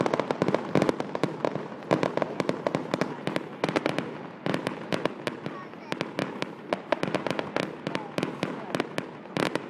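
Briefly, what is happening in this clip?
Fireworks finale: a dense, continuous barrage of bangs and crackles.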